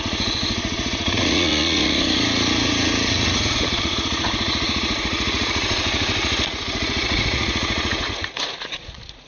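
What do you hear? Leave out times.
Honda NX250's single-cylinder four-stroke engine running on the move over a dirt trail, with steady wind hiss.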